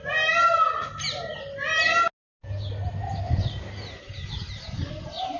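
Two pitched calls with rising and falling pitch in the first half, then the sound cuts out abruptly for a moment. After the cut, faint birds chirp, in many short falling notes.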